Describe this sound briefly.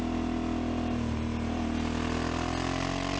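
Honda Africa Twin CRF1100L's parallel-twin engine through its stock exhaust, heard onboard while riding: it revs up and shifts several times, the pitch climbing and dropping with each gear change.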